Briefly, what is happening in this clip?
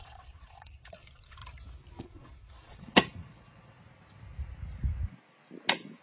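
Coconut water pouring from a freshly opened green coconut into a coconut-shell bowl.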